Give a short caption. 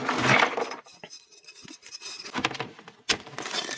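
Hard pink-dyed gym chalk blocks crushed and crumbled in bare hands, giving dense crunching and crackling as the pieces snap apart.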